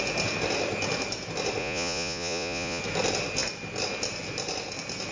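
Electric hand mixer switched on and running steadily, its motor whining and its beaters rattling in the bowl as they whip whipped-topping powder with cold water into cream.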